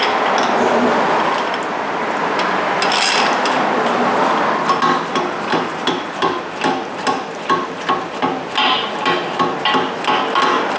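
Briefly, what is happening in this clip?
Metal clinking and clicking as pieces of a hub bearing press tool are fitted and turned by hand on a steering knuckle.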